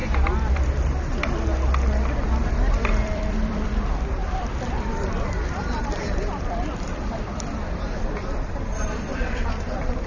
Via Libertà, Palermo domenica mattina
Passeggiata con biciclette di bambini... monopattini... (Romanlux) (edirol R-09HR)
PA, SIC, Italia